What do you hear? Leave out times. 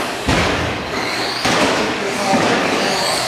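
Electric RC short-course trucks racing: high motor whines rising and falling as they speed up and slow down, with several sharp thuds spread through as they land jumps or hit the track boards.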